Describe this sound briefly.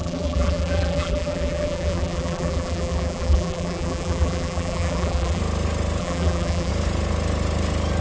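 A steady low motor drone holding several fixed tones, from an unseen engine.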